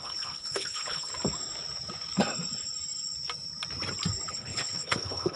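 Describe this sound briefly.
Night insects chirping in a steady high chorus, with small splashes and trickling water as a man wades and handles a fish net in the water.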